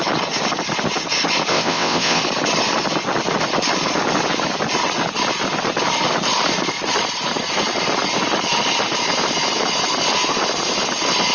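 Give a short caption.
Wood lathe running while a hand-held turning tool cuts along a spinning vase-shaped blank, a continuous rough scraping hiss.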